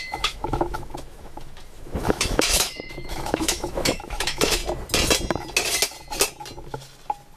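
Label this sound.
metal parts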